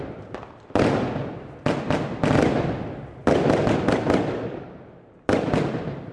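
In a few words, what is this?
fireworks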